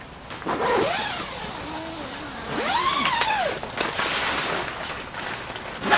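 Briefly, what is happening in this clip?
Folding tripod camp stool being assembled by hand: its metal legs click and knock in a string of sharp, separate taps.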